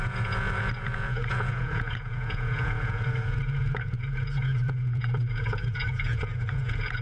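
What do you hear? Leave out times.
Off-road race car's engine running hard, heard from inside the cabin, its note rising and falling with the revs, with frequent knocks and rattles from the car.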